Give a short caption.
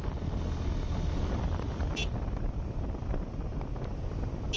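Wind buffeting the microphone over road and engine noise during a motorcycle ride.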